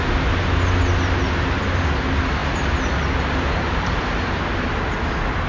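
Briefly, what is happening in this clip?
Steady low rumble of distant traffic, with small bird chirps now and then.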